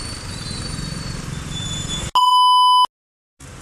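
Steady engine and road noise of a Honda Click 125i scooter riding in traffic, cut about two seconds in by a loud edited-in censor bleep, a single 1 kHz tone lasting under a second, followed by half a second of dead silence before the riding noise returns.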